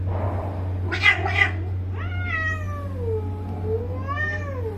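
A Bengal cat hissing and yowling at another cat: two short, sharp hisses about a second in, then one long drawn-out yowl that falls, rises and falls again in pitch.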